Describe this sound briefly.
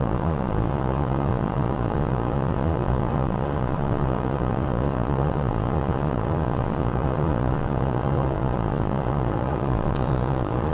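Steady in-flight cockpit noise of a Cessna Citation 501 business jet: rushing airflow and the drone of its twin turbofans, with a steady low hum underneath.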